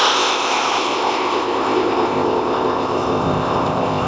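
BAE Hawk T1 jet trainers flying over in close formation, a steady loud rush of jet engine noise.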